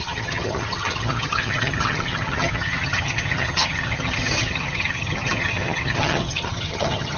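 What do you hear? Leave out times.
Air bubbler bubbling into a plastic tote of water, a steady trickling and dripping over a steady low hum, with a few soft knocks and clicks.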